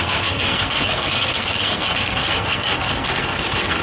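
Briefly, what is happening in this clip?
Stream of water hissing steadily out of the nozzle of a stainless steel water fire extinguisher that has been pressurized with compressed air, starting just after the opening moment.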